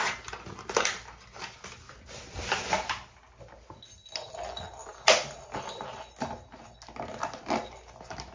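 A cardboard cat-toy box being opened and unpacked by hand: irregular rustling and scraping of cardboard and packaging, with short clicks and a sharp knock about five seconds in.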